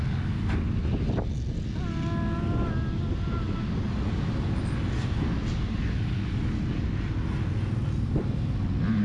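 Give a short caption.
Steady low rumble of motorcycle engines running.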